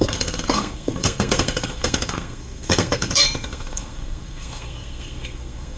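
Metal spatula scraping and tapping against a kadai while stirring cashew pieces frying in ghee: a run of quick clicks and scrapes, two sharper knocks about three seconds in, then it goes quiet apart from a faint steady background.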